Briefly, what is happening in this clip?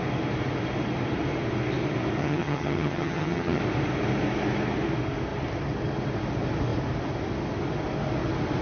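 MTR M-Train electric multiple unit slowing into an underground platform, its hum and rail noise steady throughout.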